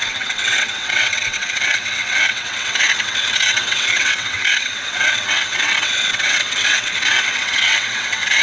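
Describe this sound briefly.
A crowd of small two-stroke moped engines running together, idling and being blipped up and down in pitch as the riders move off slowly, heard close from the rider's own helmet.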